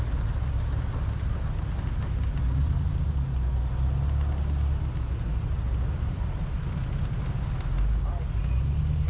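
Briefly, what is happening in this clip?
A Toyota Tacoma pickup's engine revving up and down as it climbs a sandy ledge.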